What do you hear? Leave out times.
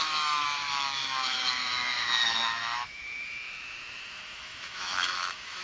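Dremel rotary tool with a small burr bit grinding hairline cracks out of fiberglass gel coat.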